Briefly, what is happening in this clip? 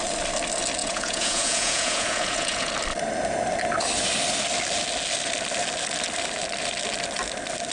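Eggs and sliced sausage sizzling in a hot frying pan on a Coleman camp stove, with scattered crackles of spattering fat over the steady rush of the stove's burner.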